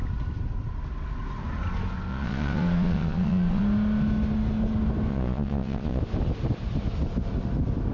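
225 hp outboard motor running with the boat under way, its pitch rising as it is throttled up about two seconds in and holding high for a few seconds. Wind on the microphone and rushing water are heard throughout.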